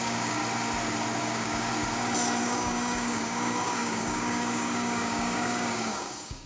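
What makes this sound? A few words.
blender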